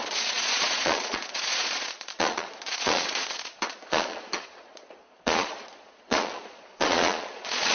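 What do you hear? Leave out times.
Benwell 'Galaxy Attack' 16-shot firework cake firing.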